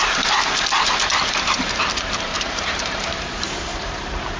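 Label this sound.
dog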